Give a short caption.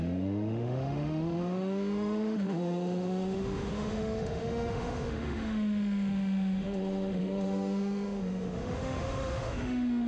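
Honda CBR1000RR's inline-four engine under way.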